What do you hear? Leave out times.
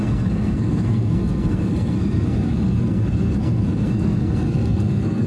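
Cabin sound of a Boeing 737-800's CFM56-7B engines at takeoff power through the takeoff roll, liftoff and initial climb. It is a loud, steady low rumble with several steady whining tones over it.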